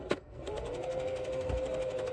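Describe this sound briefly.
Singer electric sewing machine stitching through a folded strip of waterproof canvas.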